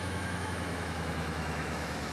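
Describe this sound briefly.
Diesel locomotive of an approaching railroad snow plow train running, a steady low engine drone with a faint high whine, growing louder.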